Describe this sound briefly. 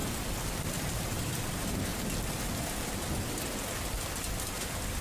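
Steady rain falling.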